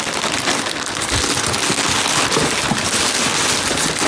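Plastic courier mailer bag crinkling and rustling as hands pull it open and reach into the packing inside.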